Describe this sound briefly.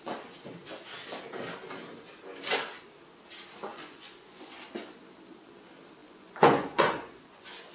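A sheet-metal electric fireplace insert being lifted by its handles and slid into a fireplace opening: scattered knocks, bumps and scraping against the firebox and hearth.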